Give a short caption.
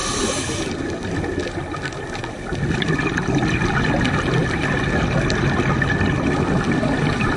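Scuba diver breathing through a regulator underwater.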